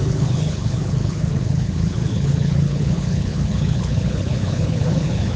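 A steady low hum of a running engine, even throughout, with a faint hiss above it.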